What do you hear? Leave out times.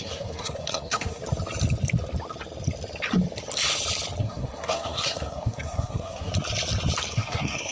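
Uneven low rumbling of wind buffeting the microphone on an open boat, with water lapping at the hull, a faint steady hum and a few small clicks.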